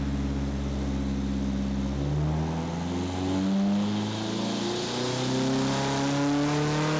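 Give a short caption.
Turbocharged Nissan S13 Silvia engine with a straight-piped exhaust on a chassis dyno: it idles briefly.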